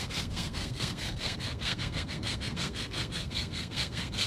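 Fine 320-grit sandpaper rubbed by hand back and forth over a wooden chair leg in quick, even strokes. It is smoothing dried wood filler flush around a plug.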